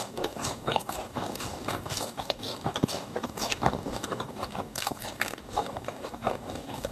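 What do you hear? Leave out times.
Crunching and chewing of a sugar-coated filled churro close to the microphone: many crisp crackles as the fried crust is bitten and chewed.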